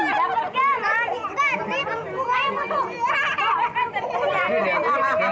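A group of children shouting and chattering over one another, high-pitched and continuous, as they scramble together over a basin.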